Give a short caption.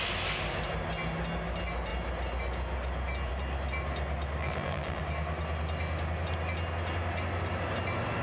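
Diesel-electric commuter locomotive, a Metra MP36PH-3S with an EMD 645 prime mover, running with a steady low drone that climbs in pitch as the engine throttles up to pull the train away.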